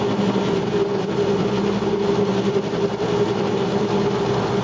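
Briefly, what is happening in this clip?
An old milling machine running, its dull scissor-serration form cutter taking a pass across scrap steel with a rough, rhythmic chattering cut.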